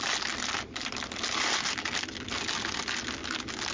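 Clear plastic bag crinkling as hands unroll and open it around a bundle of small drill bags: a dense, irregular rustle with a brief break about a second in.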